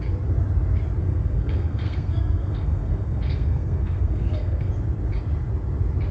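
Steady low rumble of road and engine noise heard from inside a moving car, with short faint high chirps now and then.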